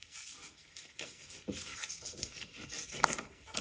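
Soft crinkling and rustling of a clear plastic packaging bag being handled, in short irregular bursts that begin about halfway through, with a couple of light ticks.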